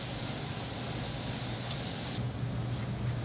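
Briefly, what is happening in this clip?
Steady sizzling hiss of food cooking, over a low steady hum.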